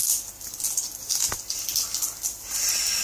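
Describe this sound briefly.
Century egg's shell being peeled by hand: irregular small crackling clicks and scratches as bits of shell are picked off.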